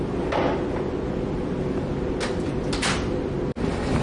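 A single knock, then a few brief crinkles of aluminium foil being handled over a disposable aluminium baking pan, over a faint steady hum.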